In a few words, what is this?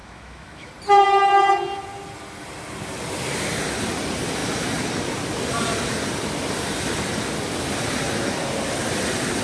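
train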